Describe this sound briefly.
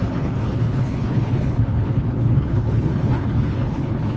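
Boat engine running steadily at trolling speed, a constant low hum with water and wind noise over it.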